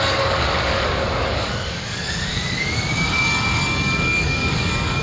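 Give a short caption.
Jet airliners rolling down the runway at takeoff thrust: a steady, loud jet roar with a high fan whine.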